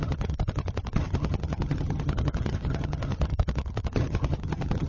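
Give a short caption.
Bass-boosted, heavily distorted remix audio clipping at full loudness: a dense, constant din with an overwhelming low end.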